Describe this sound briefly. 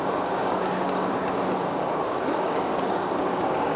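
Cars of a long G-scale model freight train rolling past on the track: a steady rolling rumble of wheels on rail with faint light clicks.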